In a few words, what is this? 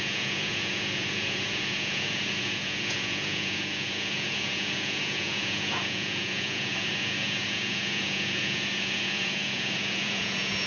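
fan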